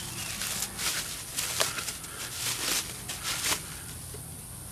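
Plastic bubble wrap crinkling and rustling in short bursts as it is pulled off a part, settling a little before the end.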